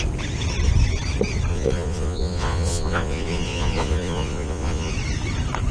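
Shimano Curado 70XG baitcasting reel being handled: two sharp clicks about a second in, then a few lighter ticks from the reel's mechanism. Under them runs a steady low rumble of wind on the microphone.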